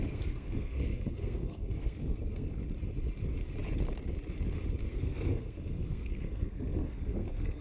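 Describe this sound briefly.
Wind rushing over the microphone and the rumble of a mountain bike's tyres on a dirt and rocky trail, with short knocks and rattles from the bike over bumps.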